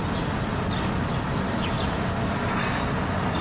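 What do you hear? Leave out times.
Steady low rumble of distant city traffic, with small birds chirping briefly now and then.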